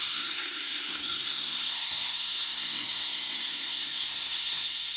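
Automatic glass lid drilling machine drilling two holes in a glass lid at once: a steady, high-pitched hiss with a low motor hum under it, cutting off suddenly near the end.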